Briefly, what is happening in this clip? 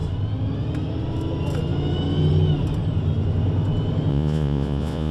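VDL Citea LLE 120 city bus under way.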